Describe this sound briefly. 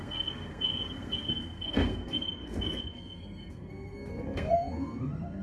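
Inside a 2015 Durmazlar İpekböceği low-floor tram.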